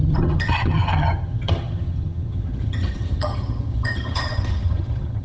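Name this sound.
bowl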